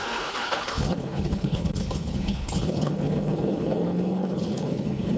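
A 2007 Corvette's LS2 V8, fitted with an aftermarket camshaft, firing up through its exhaust. It gives a loud rev about half a second in, then settles into a steady idle.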